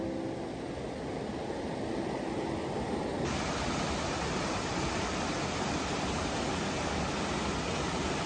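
Steady rush of a rocky forest stream cascading between boulders. About three and a half seconds in it turns brighter and hissier.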